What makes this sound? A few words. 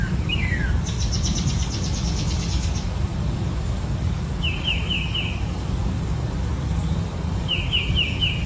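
turkey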